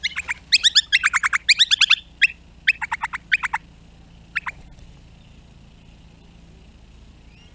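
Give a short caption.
Noisy miners calling.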